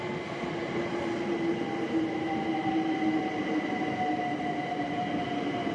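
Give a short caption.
A Class 378 Electrostar electric multiple unit runs into the platform and brakes to a stop. Its traction motors whine in a falling pitch as it slows, over rail and wheel noise that is loudest as the cars pass close, and a steady high whine ends as it stands.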